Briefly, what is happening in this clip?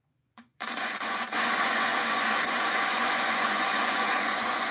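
White-noise static from a CRT television's speaker on an empty channel, cutting out abruptly and crackling back on several times. The scratchy, all-or-nothing dropouts are the sign of a dirty volume control.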